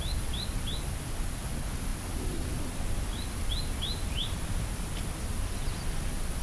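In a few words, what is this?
bird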